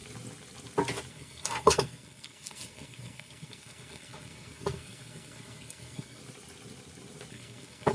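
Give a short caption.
Dough pieces deep-frying in oil in a black iron wok, the oil sizzling steadily.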